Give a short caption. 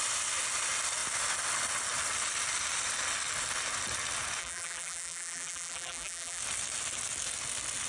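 Buckwheat pancake batter sizzling as spoonfuls go into a hot, unoiled ceramic frying pan.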